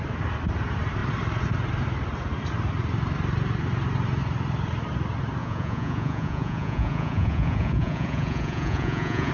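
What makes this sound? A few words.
vehicle engine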